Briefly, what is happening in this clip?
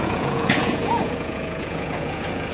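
Heavy diesel engine idling steadily with an even low rumble.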